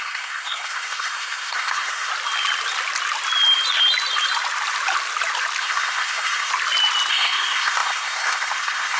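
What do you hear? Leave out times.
Soft trickling water fading in.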